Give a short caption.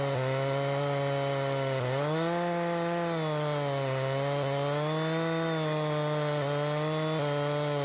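Husqvarna 460 Rancher two-stroke chainsaw in an Alaskan chainsaw mill ripping a cedar log lengthwise into boards.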